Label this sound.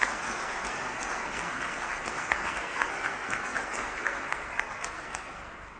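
audience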